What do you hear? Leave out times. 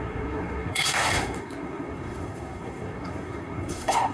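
A steel spoon and metal spice box clinking and knocking against a metal cooking pot as spices are scooped and added. Scattered single clinks.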